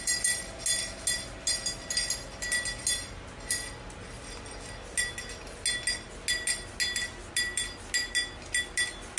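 A small metal object carried in a white cockatoo's beak clinks and jingles over and over as the bird walks, about two to three ringing clinks a second, with a short lull near the middle.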